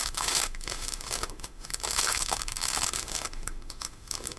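Plastic wrapping of a trading card pack crinkling and tearing as hands peel it open, in irregular rustles.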